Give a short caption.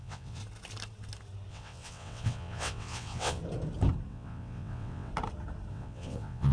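Kitchen prep handling: eggs knocked and cracked into a ceramic bowl, a plastic seasoning bag crinkling, and items set down on a stainless-steel counter, giving a string of sharp knocks and clicks. A low steady hum runs underneath.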